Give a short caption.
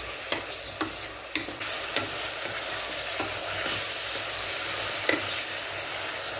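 Meat frying in oil in a rice cooker's inner pot, sizzling steadily while being stirred, with a utensil clinking against the pot now and then.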